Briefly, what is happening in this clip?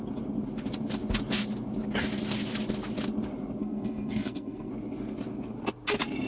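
Old radio-gramophone running with a steady hum while its turntable is handled, with small clicks and knocks as the tone arm and a 7-inch single are moved.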